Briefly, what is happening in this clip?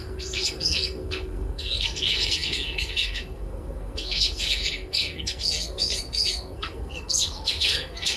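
Small songbirds chirping in quick clusters of short, high calls, coming in bursts with brief gaps between them.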